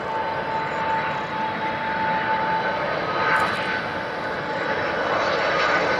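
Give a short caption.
Airbus A300-600ST Beluga's two General Electric CF6-80C2 turbofans on final approach and landing.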